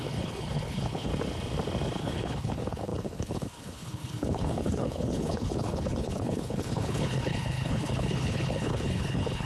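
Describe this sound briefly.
Motorcycle engine of a Philippine tricycle running steadily while riding along, with road and wind noise.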